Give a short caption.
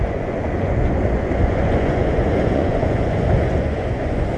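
Small sea waves washing over a shallow rocky reef.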